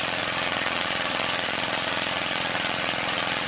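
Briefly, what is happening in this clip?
Motorized outrigger boat's inboard engine running steadily at cruising speed, with a constant droning hum.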